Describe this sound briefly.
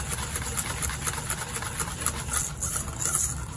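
Wire whisk beating eggs and granulated sugar in a stainless steel bowl in fast, steady strokes, rub-mixing until the sugar dissolves.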